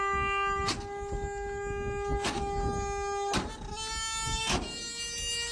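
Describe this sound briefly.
Car horn sounding in a long, steady blast.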